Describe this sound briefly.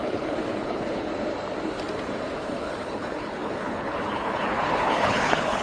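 A Helsinki MLNRV II tram and road traffic passing on a city street: a steady rumble of wheels, tyres and engines that swells as vehicles go by close.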